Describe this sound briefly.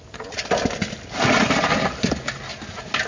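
Wet squelching and slapping of hands working through soft mud and grabbing wriggling fish.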